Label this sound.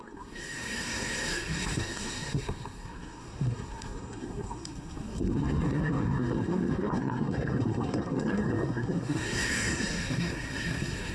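underwater bubbles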